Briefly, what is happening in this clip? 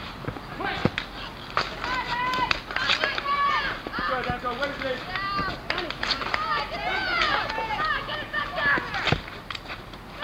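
Street hockey players shouting and calling out during play, mixed with sharp clacks of sticks striking the ball and the pavement.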